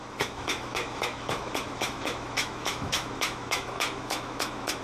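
Hammer blows on a forge-hot steel swage block, a rapid, even run of sharp metallic strikes, about four a second, each ringing briefly.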